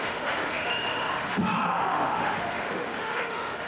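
Audience applauding and cheering, with shouts from the crowd that are loudest about halfway through.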